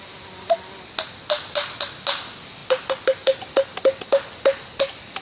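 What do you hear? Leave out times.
White-lipped peccaries clacking their teeth.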